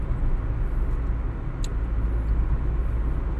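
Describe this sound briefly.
Steady road and engine noise heard inside a moving car's cabin: an even, deep rumble of tyres and engine with a broad hiss above it and a few faint scattered clicks.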